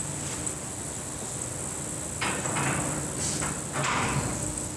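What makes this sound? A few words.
push-ups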